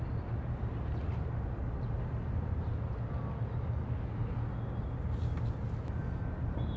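Low, steady engine drone of a Japan Coast Guard Tokara-class patrol vessel under way, with a faint outdoor haze and a few small ticks over it.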